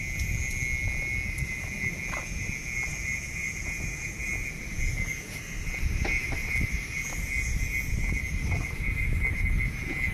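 Footsteps on a dirt lane with wind rumble on the microphone, under a steady high-pitched buzz that cuts off near the end.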